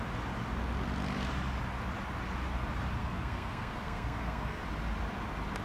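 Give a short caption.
Airbus A319 airliner's jet engines running at low power, a steady distant rumble.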